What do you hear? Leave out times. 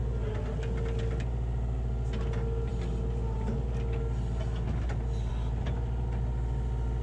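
Kubota KH-60 mini excavator's diesel engine running steadily under load, with a hydraulic whine that swells and fades as the controls are worked, and occasional knocks from the machine at work.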